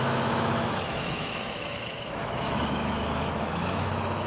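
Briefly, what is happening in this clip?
Cummins N14 six-cylinder diesel of a 1995 Freightliner FLD120 semi pulling under load.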